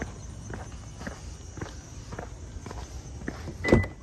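Footsteps on an asphalt driveway, about two a second. Near the end comes a sharp click with a short high beep as the 2021 Subaru Outback's keyless entry unlocks the doors.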